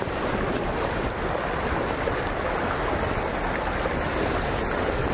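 Steady rushing noise of sea water washing over shore rocks, even throughout, with no distinct splashes or strokes.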